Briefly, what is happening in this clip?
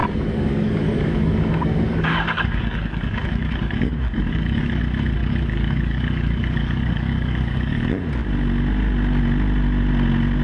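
Sport motorcycle engine running at low revs, heard close up from the bike's tail as it is ridden slowly.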